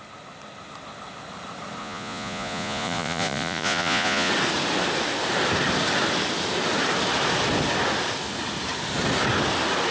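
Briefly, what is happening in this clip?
Freight train approaching and passing close by.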